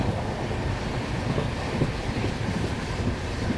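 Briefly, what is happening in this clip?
Express passenger train running at speed through a junction.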